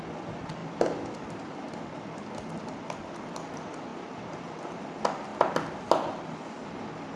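Small sharp clicks and taps from a screwdriver and hands on a Xiaomi Redmi 5's plastic frame as its screws are tightened: one about a second in, then a quick run of four around five and a half seconds in. Under them is a steady background hiss.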